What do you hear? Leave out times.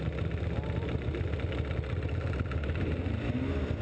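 Snowmobile engine running close up while riding along a trail, its pitch rising and falling with the throttle.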